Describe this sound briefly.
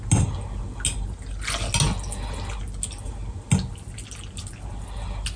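Metal spoon and fork stirring noodle soup in a ceramic bowl: scattered clinks of cutlery against the bowl and light sloshing of broth.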